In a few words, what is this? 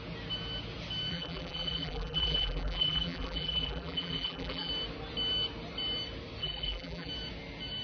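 reversing alarm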